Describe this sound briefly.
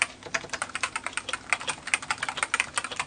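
Typing on a Realforce RGB keyboard with Topre electrostatic capacitive (contactless) key switches: fast runs of keystrokes broken by brief pauses.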